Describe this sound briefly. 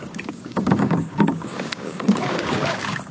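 Kayak paddle strokes: the blade dipping and swishing through calm shallow water, with drips and a few sharp clicks.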